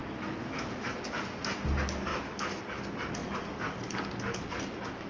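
A dog panting in quick, even breaths, about four a second.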